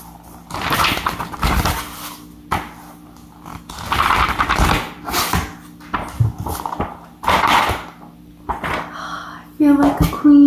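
Paper and cardboard handled in an open cardboard box: several bursts of rustling and scraping as flat cardboard-backed pads are lifted and moved, then a brief voice near the end.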